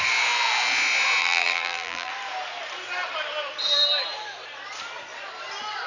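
Referee's whistle: one steady shrill blast lasting about a second and a half, stopping play for a travelling violation, over the murmur of a gym crowd. A brief high squeak follows about four seconds in.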